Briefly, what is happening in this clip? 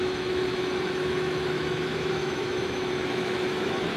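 Metal clicks and clanks of cargo roller-track fittings being flipped and latched in an aircraft cargo bay, a dozen or so sharp knocks over a steady hum.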